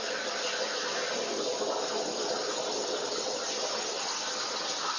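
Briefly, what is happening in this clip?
CNC plasma cutter torch cutting 14-gauge steel sheet: a loud, steady hiss of the arc and its cutting air.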